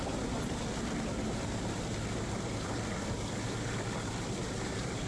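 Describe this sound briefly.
Diesel locomotive engine running steadily under load close by, with a dense rush of wind and wheel noise from the moving train.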